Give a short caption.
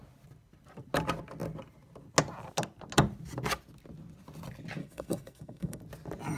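Plastic interior trim of a Lexus back door being pushed and snapped into place by hand. A string of sharp clicks and knocks.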